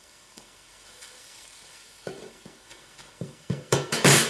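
Hammer tapping the slide-on locking collar round on a Jaguar XK8's metal fuel tank, driving it tight over the fuel pump seal. About eight sharp metallic strikes start about two seconds in and come faster and louder toward the end.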